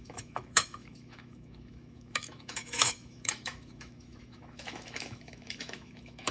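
Metal spoon clinking and scraping against a ceramic plate while scooping rice: one sharp clink about half a second in, a busy run of clinks and scrapes in the middle, and lighter taps near the end.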